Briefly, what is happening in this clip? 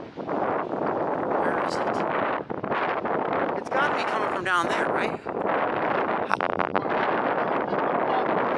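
Wind rushing over the microphone, a loud, steady noise.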